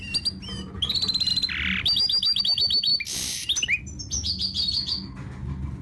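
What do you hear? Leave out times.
Mule goldfinch (goldfinch × canary hybrid) singing loudly.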